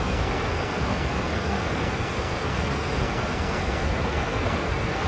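Waterfall pouring over a rock ledge into a pool: a steady, loud rush of falling water.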